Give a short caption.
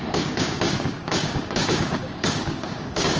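Fireworks display.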